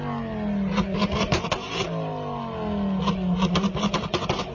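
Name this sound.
car exhaust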